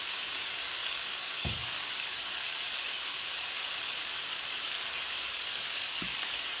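Block of raw ground beef sizzling steadily in a hot frying pan, with two soft thumps, one about one and a half seconds in and one near the end.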